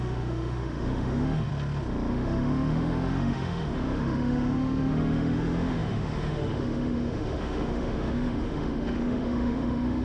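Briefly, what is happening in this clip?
ATV engine running hard as it is ridden, its pitch rising and falling again and again as the throttle is worked, over a steady low drone.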